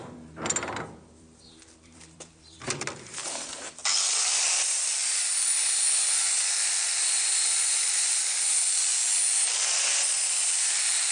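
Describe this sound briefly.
Angle grinder running against a steel flat bar held in a vise, a loud steady shriek whose motor pitch dips and recovers as it is pushed into the metal.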